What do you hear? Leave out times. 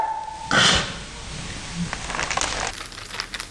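Slow-motion replay of a Ziploc bag of vinegar and baking soda going off.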